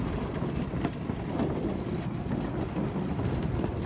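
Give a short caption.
Go-kart running along a wooden plank track: a steady, loud motor and wheel rumble with a fast, irregular clatter as the tyres run over the boards.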